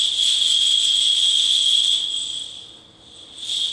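Small metal hand bells shaken, giving a high ringing tone with a shimmer above it that holds for about two seconds and fades, then rings again briefly near the end.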